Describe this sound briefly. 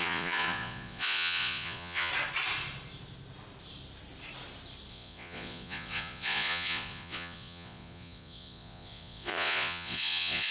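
Body hammer striking a strip of sheet steel clamped between angle irons on a steel bench, bending it over into a flange.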